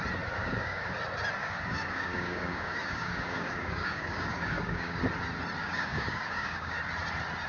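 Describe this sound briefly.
A huge flock of snow geese calling all at once, a dense unbroken din of overlapping honks, with a few brief low thumps.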